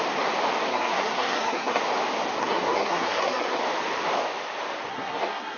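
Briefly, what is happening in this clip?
Meitetsu commuter electric train running through a station at speed without stopping.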